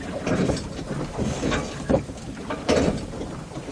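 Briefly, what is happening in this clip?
A boat knocking and sloshing in choppy water: an uneven wash of water against the hull, broken by irregular sharp metallic knocks, a few of which ring briefly.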